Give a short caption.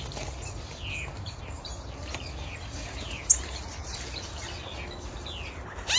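Aviary birds, finches among them, chirping: many short, quick chirps throughout.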